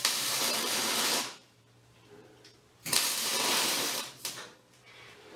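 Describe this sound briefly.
Electric arc welding on a steel tube frame.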